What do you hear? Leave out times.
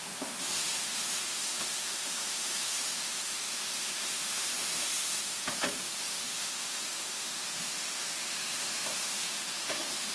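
Frying in a pan.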